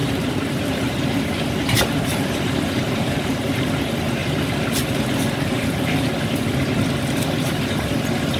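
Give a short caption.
A kitchen knife knocking on a wooden cutting board as leafy greens are chopped: a few sharp knocks over a steady hissing background noise.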